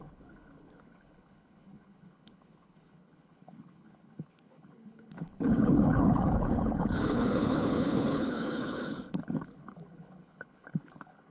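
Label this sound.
scuba bubbles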